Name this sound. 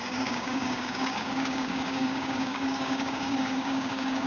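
blender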